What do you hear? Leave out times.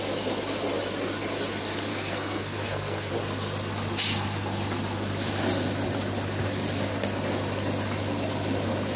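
Steady rush of water circulating through an aquarium's standpipe overflow and plumbing, over a constant low hum.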